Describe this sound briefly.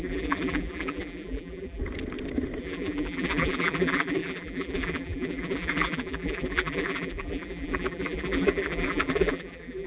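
Mountain bike ridden fast down a rough, bumpy dirt trail covered in dry leaves. The tyres rumble over dirt and leaves, and the bike gives a constant clatter of rattles and knocks over the bumps.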